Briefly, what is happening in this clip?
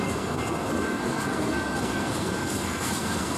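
Norfolk Southern freight train of covered hoppers and tank cars rolling past close by, its wheels clacking steadily over the rail joints, with a faint steady high tone underneath.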